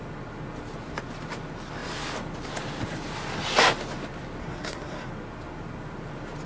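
Long cardboard shipping box being handled and tipped up onto its edge on a wooden counter: soft cardboard scraping and a few small clicks, with one louder bump about three and a half seconds in.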